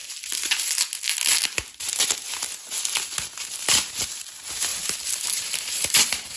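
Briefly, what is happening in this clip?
Plastic bubble wrap crinkling and rustling as it is unwrapped by hand from a small item, with irregular sharper crackles.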